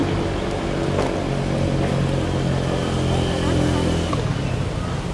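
A motor vehicle's engine running nearby, a steady low hum that stops about four seconds in.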